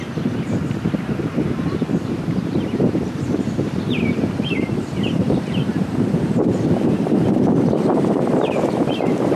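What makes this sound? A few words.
wind noise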